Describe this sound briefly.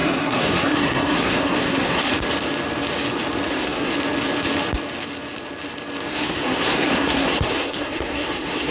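Stick-welding arc from a Multipro MMA 200 G-JB inverter welder burning a 4 mm electrode at 80 amps, with a steady low hum underneath. A few sharp ticks come as the rod is struck.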